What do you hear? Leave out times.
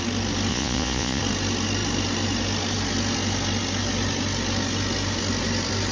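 Dual-head laser cutter running as it contour-cuts a print mounted on MDF: a steady machine whir and hiss over a constant low hum, unchanging throughout.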